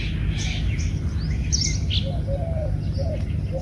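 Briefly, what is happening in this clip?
Several small birds chirping and twittering.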